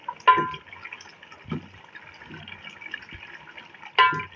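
Beef in yogurt and spice masala bubbling and sizzling in a pot as a wooden spoon stirs it, with two sharper scrapes of the spoon against the pot, about half a second in and near the end.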